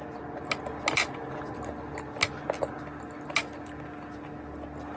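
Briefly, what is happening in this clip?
Close-miked chewing of stir-fried vegetables, with scattered sharp mouth clicks and crunches.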